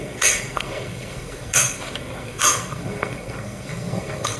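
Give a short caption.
Scissors snipping through a thin cardboard incense box.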